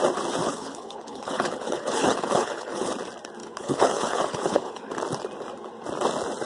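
Clear plastic packaging crinkling and a cardboard box rustling as they are handled, an irregular run of small crackles that rises and falls.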